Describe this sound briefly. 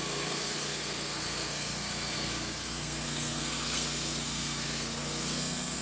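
Wood-Mizer LT15 band sawmill cutting through a log.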